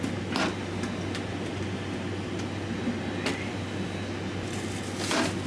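Steady hum and rush of an airliner cabin's ventilation on the ground, with a few short clicks and knocks of galley items being handled.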